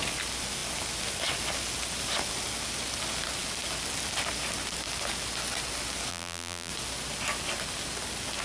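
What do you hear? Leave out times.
Takoyaki sizzling gently in the wells of a Nichinen takoyaki plate, with scattered light clicks and scrapes of bamboo skewers against the plate as the balls are turned.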